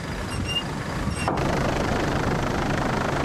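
Wind and sea noise rushing over the deck of a racing yacht. About one and a half seconds in it changes to a steady, slightly pulsing engine noise, typical of a helicopter filming the yacht from above.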